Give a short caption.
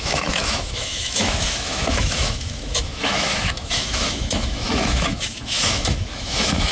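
Shovels scraping and digging into a load of gravel and tipping it off a truck bed, in repeated irregular strokes.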